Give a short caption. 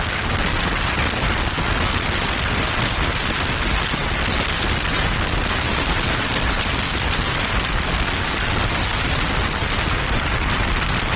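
Steady rushing wind and road noise from a car moving alongside the train, loud and even throughout.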